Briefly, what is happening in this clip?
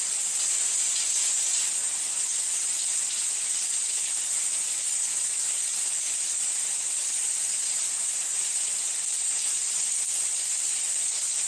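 Steady rain falling: a dense, even, high hiss of many drops, with faint ticks of single drops now and then.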